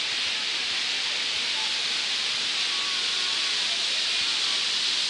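Steady rushing of a mountain waterfall, with faint chatter of people under it.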